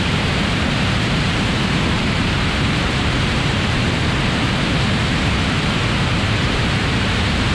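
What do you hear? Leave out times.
Steady rushing noise of a Piper Archer single-engine light aircraft in cruise flight: engine, propeller and airflow, holding an even level throughout.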